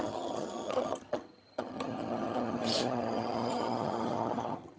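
Creality CFS filament feeder motor running steadily as it pushes filament through the Bowden tube to the buffer to check that the path is clear. A few short clicks come first, and the motor stops suddenly near the end.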